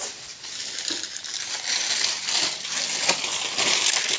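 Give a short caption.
Rustling and crinkling close to the microphone.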